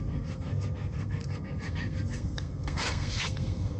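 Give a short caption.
French bulldog dam panting steadily while her newborn puppies nurse, with small clicks and smacks of suckling.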